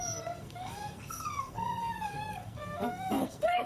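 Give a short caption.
Yellow Labrador retriever puppies whining and yipping at play: a string of short, high gliding whines.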